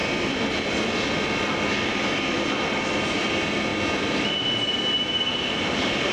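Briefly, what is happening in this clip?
Siemens Taurus electric locomotive standing at the platform with its cooling fans and converters running.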